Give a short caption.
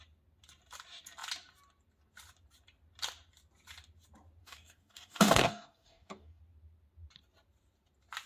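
Stickerless 3x3 speed cube being turned by hand: bursts of rapid plastic clicks and clacks as the layers are spun through permutation algorithms, with short pauses between bursts.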